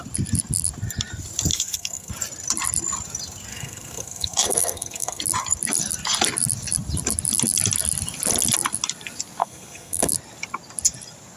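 Bicycle rattling over rough ground: irregular metallic jangling and clicks over a low rumble, with a few louder knocks.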